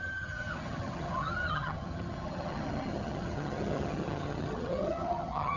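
Riders on a giant swinging pendulum ride screaming: a held shriek at the start, a short rising one about one and a half seconds in, and a rising, then held, scream near the end, over a steady rushing noise.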